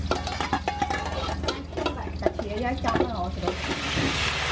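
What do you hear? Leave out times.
Stir-frying sea crabs in a large wok: a spatula clicks and scrapes against the pan while oil sizzles.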